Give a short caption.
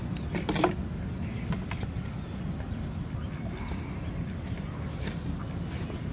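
Short clicks and light knocks of PVC pipe and plastic fittings being handled and fitted together, over a steady low hum.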